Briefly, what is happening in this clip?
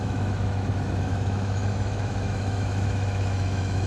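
Caterpillar D6R XL bulldozer's diesel engine running steadily with a strong low hum as the dozer crawls along a dirt track.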